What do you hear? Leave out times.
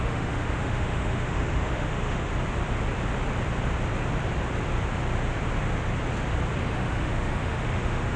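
Steady, even hiss with a low hum beneath it: the self-noise of a trail camera's built-in microphone, with no distinct sounds standing out.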